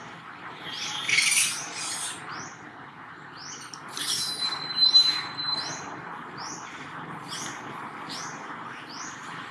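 Birds calling outdoors: a short rising chirp repeated about once or twice a second, with louder calls around a second in and again between four and six seconds in, one holding a steady whistle-like note, over a faint steady background hiss.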